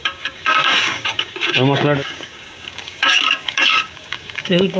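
A metal ladle scraping and stirring a thick mutton curry mixture in an aluminium pot, in two loud bursts of strokes, about a second in and again around three seconds in, with shorter pitched sounds between them.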